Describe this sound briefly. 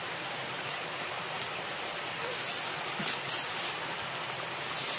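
A steady high-pitched insect trill, like a cricket's, with many short clicks and snaps scattered irregularly over it.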